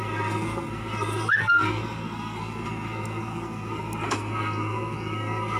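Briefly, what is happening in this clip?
JCB 3DX backhoe loader's diesel engine running steadily as the backhoe digs, the drone rising and easing as the arm loads the bucket with soil and lifts it. A few sharp knocks from the working arm or bucket stand out.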